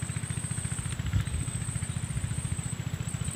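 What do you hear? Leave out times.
A faint engine chugging steadily at a rapid, even beat.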